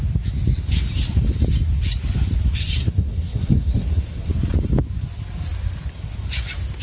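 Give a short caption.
Wild birds calling in short, high chirps through the canopy, over loud, uneven low rumbling and knocks from a handheld phone camera being moved about.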